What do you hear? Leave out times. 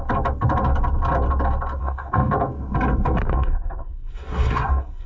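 A nylon backpack being handled and pulled across the rear floor of a Land Rover.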